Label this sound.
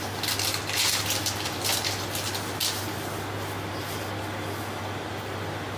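simmering food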